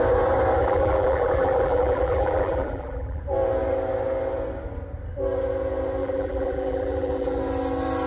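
Norfolk Southern freight locomotive's air horn sounding a long blast, a short blast, then a long blast. The chord drops in pitch as the locomotive comes past, over the low rumble of the engines and wheels.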